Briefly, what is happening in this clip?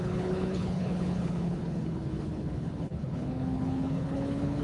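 Mazda RX-7 FD's twin-turbo rotary engine heard from inside the cabin while driving, its sound sped up to one and a half times normal speed so it sounds higher-pitched. The engine note climbs and drops sharply at gear changes, slides down as the car eases off.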